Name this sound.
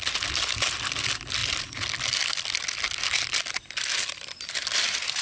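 plastic packet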